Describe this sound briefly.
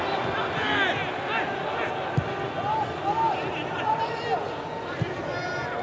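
Pitch-side sound of a football match in an empty stadium: distant shouts from players on the pitch over a low steady background, with no crowd noise.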